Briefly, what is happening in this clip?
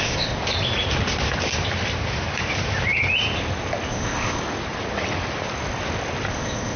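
Forest ambience.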